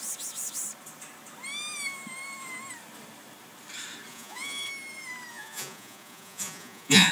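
Kitten meowing: two long, high-pitched meows, the first about two seconds in and the second about five seconds in. A brief, louder burst of sound comes near the end.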